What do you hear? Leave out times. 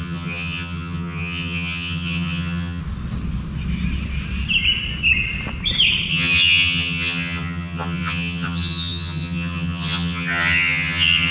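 Several songbirds chirping and singing on and off, short whistled notes from more than one bird, over a low steady rumble.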